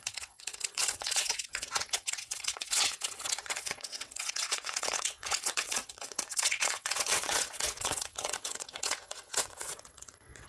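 Foil wrapper of a Pokémon TCG Fusion Strike booster pack crinkling and tearing as it is ripped open by hand, with one louder crackle about three seconds in. The crinkling stops about ten seconds in.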